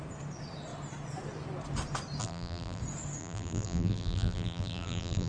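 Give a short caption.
Small birds chirping and singing over a faint low steady hum.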